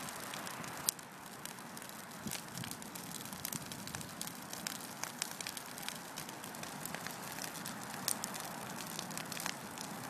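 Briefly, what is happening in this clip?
A pile of dry brush and branches burning: a steady crackle with sharp pops.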